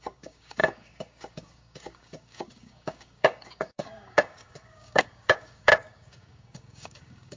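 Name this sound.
mortar and pestle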